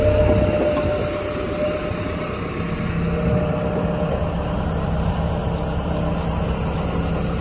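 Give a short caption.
Kobelco hydraulic excavator's diesel engine running steadily as it carries and lowers a concrete pipe hung on a chain from its bucket.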